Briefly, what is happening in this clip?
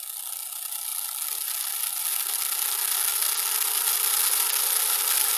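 Micro RC car's 4.1 mm DC drive motor and tiny gear train whirring as it spins the raised wheels.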